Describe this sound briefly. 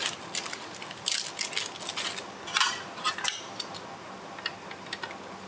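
Plastic packaging bags crinkling and rustling as the tower fan's plastic stand pieces are unwrapped by hand, thinning to scattered light clicks of the hard plastic parts being handled in the later part.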